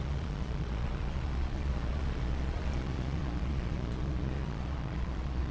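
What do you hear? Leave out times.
Steady low rumble with an even hiss over it, holding at the same level throughout, with no distinct strokes or clicks.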